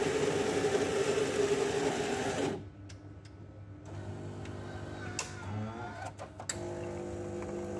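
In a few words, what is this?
coffee machine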